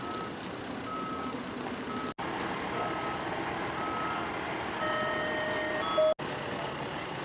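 A vehicle's back-up alarm beeping steadily at about one and a half beeps a second over a truck engine's running. Near the end a louder, lower steady tone sounds for about a second, then the beeping cuts off abruptly, leaving the engine running steadily.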